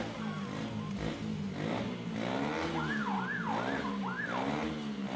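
Motorcycle engine revved up and down repeatedly, its pitch rising and falling about once a second. In the middle, a high wailing tone rises and falls four times, like a siren.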